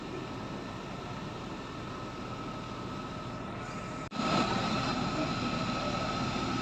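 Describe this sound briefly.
Fire engine running steadily to drive its water pump, with hoses charged, a constant high whine and a low rumble.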